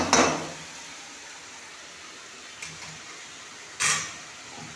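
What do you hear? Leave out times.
Tomato masala frying with a light sizzle in a metal kadhai while it is stirred with a metal spoon.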